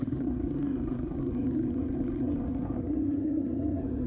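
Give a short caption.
Enduro motorcycle engine revving up and down while riding off-road, its pitch rising and falling repeatedly.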